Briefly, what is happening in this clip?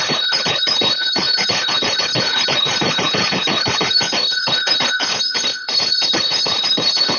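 Temple puja bell rung continuously for an aarti, with very rapid strikes under a steady high metallic ring.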